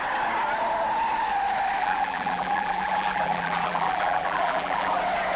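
Several banger-racing saloon cars racing round the oval together, engines running hard with a steady high note that sinks slowly.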